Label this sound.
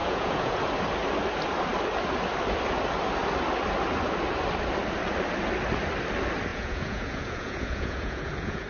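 river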